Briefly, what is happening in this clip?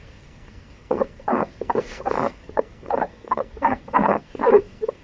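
Guinea pig calling: one short call.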